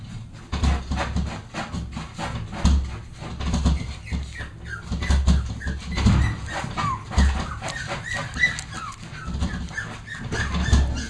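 Young Cavalier King Charles Spaniel puppies whimpering and crying in many short, high squeaks, which come thickest from about four seconds in. Low thumps and rubbing from handling close to the microphone run underneath.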